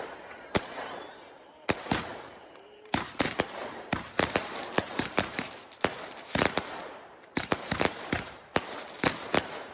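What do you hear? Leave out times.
Fireworks going off.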